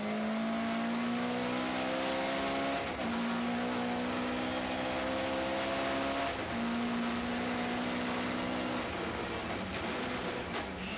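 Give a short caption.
Sunbeam Lotus race car's 2.2-litre four-cylinder engine at racing speed, heard from inside the car.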